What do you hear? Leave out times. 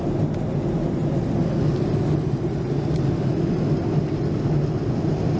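Steady, low-pitched cabin noise of a Boeing 787-9 Dreamliner in cruise flight: the even hum of airflow and engines heard from inside the cabin.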